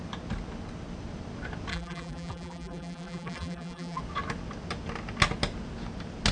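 Scattered light clicks and taps of hands handling an Intel NUC mini PC and fitting its bottom cover onto the case, with a few sharper clicks near the end.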